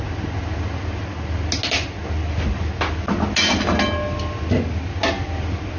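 Kitchenware being handled at the stove: a few sharp clicks and knocks, the loudest about three and a half seconds in with a brief ringing clink, as things are set down and a frying-pan lid is picked up.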